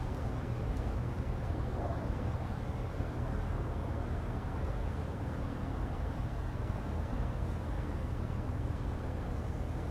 Soundscapes > Urban
A recording of a nature park in Kings Cross, London. Day time.
ambience, city, filed, outdoors, park, recording, urban